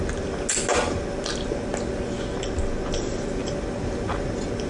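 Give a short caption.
A child eating spaghetti with a metal fork: a few sharp clinks of the fork against the plate.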